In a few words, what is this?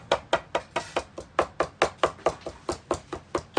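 knife chopping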